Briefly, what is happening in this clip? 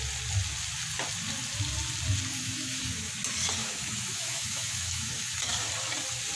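Bananas coated in sugar deep-frying in hot oil in a metal wok, a steady sizzling bubble, with a metal spatula scraping and clicking against the pan as the pieces are turned.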